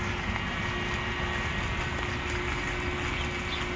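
Steady outdoor background of distant road traffic: a low, even rumble with a constant low hum.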